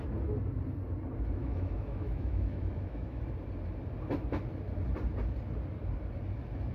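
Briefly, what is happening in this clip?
KTM-23 tram running along the line, heard from inside the car: a steady low rumble of the wheels on the rails.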